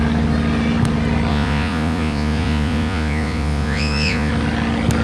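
Soccer ball struck twice, two sharp knocks about four seconds apart as it is thrown up and wedged down with the foot, over a steady low motor drone. A short chirp sounds just after four seconds.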